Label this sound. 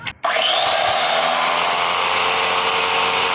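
angle grinder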